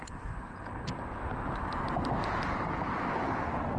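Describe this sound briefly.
A car driving past.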